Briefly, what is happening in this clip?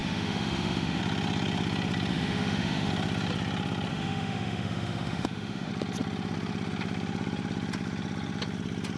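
Kubota walking tractor's single-cylinder diesel engine running steadily under load as it hauls its cage wheel through paddy mud, with a few sharp clicks and knocks.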